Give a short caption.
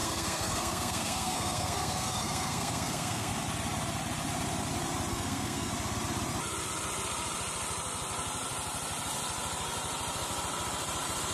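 Single-cylinder diesel engine of a two-wheel hand tractor converted into a mower, running steadily under load while its cutter chops through undergrowth and brush.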